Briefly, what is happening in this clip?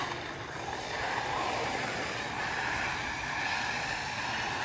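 Arrma Typhon 6S brushless electric RC buggies racing on a dirt oval, heard as a steady rushing noise with no clear pitch.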